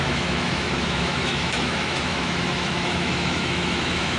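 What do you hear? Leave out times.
Steady background noise of a busy street-food stall.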